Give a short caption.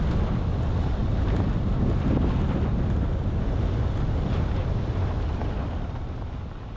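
A vehicle driving along a gravel forest road: steady engine and tyre rumble, with wind buffeting the microphone.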